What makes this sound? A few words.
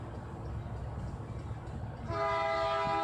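train horn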